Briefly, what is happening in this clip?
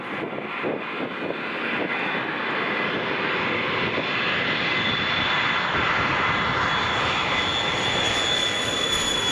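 Boeing E-3A Sentry AWACS, four TF33 turbofan jet engines, passing close by. The engine whine builds.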